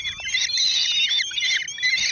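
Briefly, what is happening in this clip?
Common kestrel nestlings giving shrill, rapid begging calls almost without pause as they are fed in the nest box.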